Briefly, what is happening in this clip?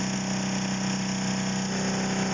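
Bench-top ReGenX generator test rig running at steady speed, one of its coils driven as a motor through a commutator: a steady low hum over a hiss.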